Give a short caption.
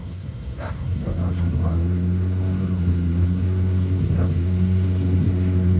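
Snowmobile engine running with a steady low hum that rises and wavers in pitch for a while.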